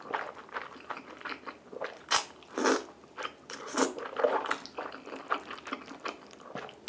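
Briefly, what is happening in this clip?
A person eating instant noodles.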